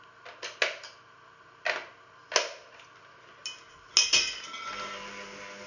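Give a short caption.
Metal mixer beaters clicking and knocking as they are handled and snapped into an electric hand mixer, a dozen or so sharp separate clicks.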